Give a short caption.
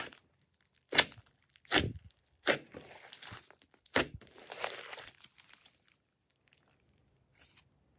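Hands squeezing, pressing and stretching a large mass of glossy slime: irregular clusters of sharp, sticky crackles and pops, broken by a couple of short quiet pauses.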